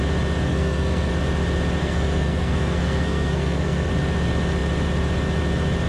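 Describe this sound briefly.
Light aircraft's piston engine and propeller running steadily in cruise, heard from inside the cockpit as a constant drone.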